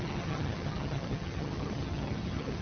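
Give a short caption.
Steady rush of the Düden waterfall's falling water, heard from the rock cave behind the falls.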